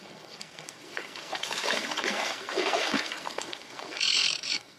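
A hooked trout splashing and thrashing at the water's surface near the bank as it is played in on a fly rod, with the biggest splash a little after four seconds in.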